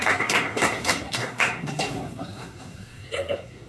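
A person clapping their hands, about eight claps at roughly four a second, fading out after two seconds.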